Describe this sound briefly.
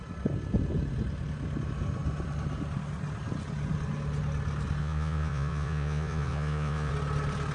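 Kubota DC-70 rice combine harvester running loud and steady, with a pulsing engine hum.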